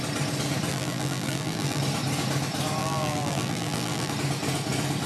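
Racing motorcycle engine idling steadily, run as the bike is cleaned out for winter.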